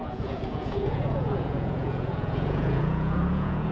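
A road vehicle's engine running close by, a low steady hum that grows a little louder from about a second in and rises slightly in pitch near the end, with voices in the background.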